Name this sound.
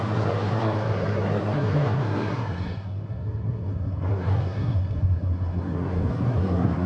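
drag car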